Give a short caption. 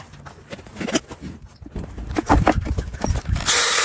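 Farrier's rasp scraping a horse's hoof in irregular strokes.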